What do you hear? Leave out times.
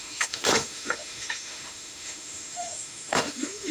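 Dry wooden firewood sticks knocking and clattering against each other as they are picked up and stacked onto a pile, in scattered sharp knocks.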